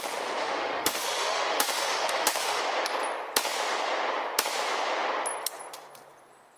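Six 9mm shots from a SCCY CPX-2 pistol, fired about a second apart, with steel targets clanging and the shots echoing and fading after each one. The string stops on a misfire, which he puts down to hard primers in the Armscor ammunition.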